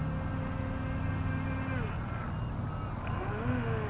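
Feilun FT007 RC boat's electric motor whining steadily, then winding down a little over one and a half seconds in. Near three and a half seconds in it briefly revs up and back down.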